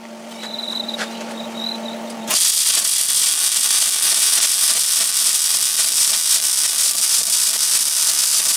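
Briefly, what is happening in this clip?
Wire-feed welder running a bead where the cross member meets the steel chassis rail.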